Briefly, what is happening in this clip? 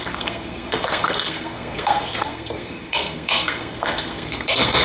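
A spatula stirring watery chickpea curry in a steel pressure cooker: liquid sloshing, with short, irregular scrapes and knocks of the spatula against the pot.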